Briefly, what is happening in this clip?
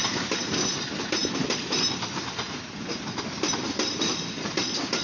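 A CC 201 diesel-electric locomotive approaches and passes close by with its engine running.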